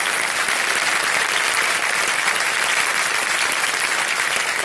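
Studio audience applauding: many hands clapping steadily, easing off a little near the end.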